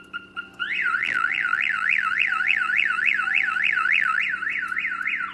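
Viper car alarm siren going off after being triggered while armed, cycling through its tones. A rapid pulsing beep gives way about half a second in to a fast up-and-down warble, and near the end it switches to repeated falling sweeps.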